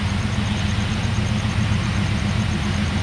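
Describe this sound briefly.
Diesel locomotives of a Florida East Coast Railway freight train working under power as they approach, heard as a steady low engine drone that slowly swells and eases.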